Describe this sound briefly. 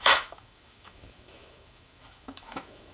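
A run of sharp plastic clicks and knocks as a Ryobi P320 cordless brad nailer is handled on a wooden workbench.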